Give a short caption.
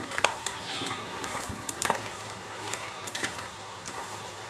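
Wet squelching and squishing as gloved hands knead marinated chicken pieces and vegetables in a plastic bowl, with irregular small slaps and clicks, over a steady low hum.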